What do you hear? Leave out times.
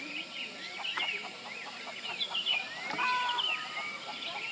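Chickens clucking.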